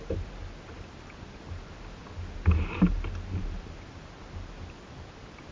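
Kayak on calm water: a low rumble with a few sharp knocks, the loudest two about two and a half seconds in, then a quieter, even hiss.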